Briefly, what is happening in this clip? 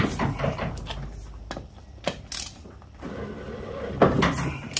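Socket ratchet clicking in quick runs as the wheel nuts are undone on an ATV's rear wheel.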